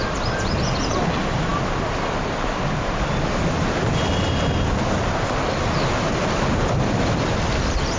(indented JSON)
{
  "title": "Leamington, ON, Canada - Point Pelee National Park near the tip",
  "date": "2022-05-21 13:12:00",
  "description": "Near the tip of the point, and including the sounds of migrating birds, for which this is a key resting spot in their journey north in the Spring.\nZoom H6 w/ MS stereo mic head.",
  "latitude": "41.91",
  "longitude": "-82.51",
  "altitude": "172",
  "timezone": "America/Toronto"
}